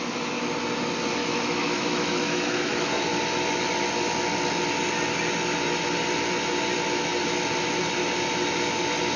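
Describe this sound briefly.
Goodman heat pump outdoor unit running in cooling mode: the steady hum of the compressor over the rush of the condenser fan, with several steady tones.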